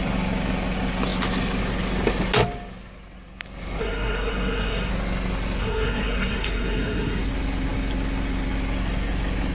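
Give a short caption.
Honda CR-V's 2.0-litre petrol four-cylinder idling with a steady low hum, heard from inside the cabin. Paper sheets rustle as they are handled now and then.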